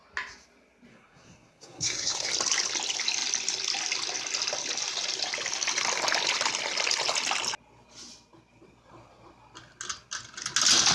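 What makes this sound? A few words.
faucet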